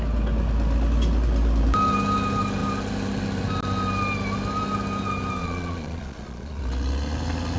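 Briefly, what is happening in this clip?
Caterpillar D6R XL bulldozer's diesel engine running under changing load, its pitch sagging and recovering several times, with a higher whine rising and falling along with it.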